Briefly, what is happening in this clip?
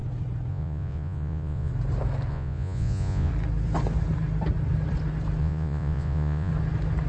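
A vehicle driving slowly on a rough dirt trail, heard from inside the cab: a steady low engine and tyre rumble with scattered small clicks and rattles.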